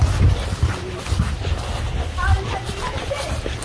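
Footsteps on a concrete driveway with handling bumps on the phone while walking: a run of soft low thuds. A faint, brief pitched call sounds a little past halfway.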